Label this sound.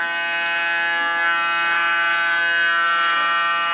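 hair clipper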